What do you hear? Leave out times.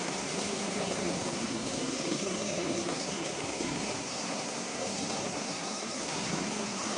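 Plastic crusher (granulator) driven by a 37 kW electric motor, running steadily: a loud, even machine din with a low hum under it.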